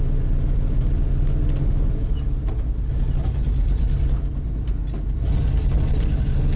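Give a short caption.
A 1965 Dodge D500's 318 poly V8 runs under load as the truck drives, heard from inside the cab.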